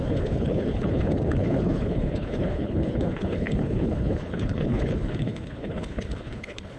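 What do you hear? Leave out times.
Wind buffeting the microphone of a camera mounted on a moving mountain bike, mixed with the bike's tyres rolling over a dirt singletrack and small clicks and rattles from the bike.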